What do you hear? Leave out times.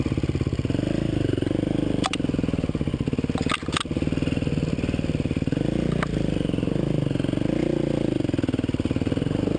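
Dirt bike engine running under way, revving up and falling back again and again with the throttle.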